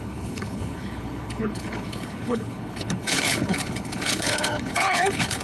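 Steady low hum of a car's cabin with the vehicle stationary, with a short burst of noise about three seconds in and a brief voice near the end.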